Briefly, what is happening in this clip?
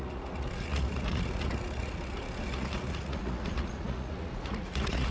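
Uneven low rumble of wind and road noise on a moving camera's microphone, with a few sharp knocks and rattles.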